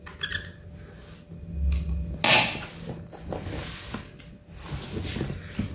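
Hands working over a taped cardboard box: faint rubbing and small ticks, with one sharp slap on the cardboard about two and a half seconds in.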